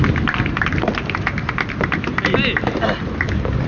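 People's voices calling out at the courts, in short rising-and-falling shouts, over many short sharp clicks that are densest in the first two seconds.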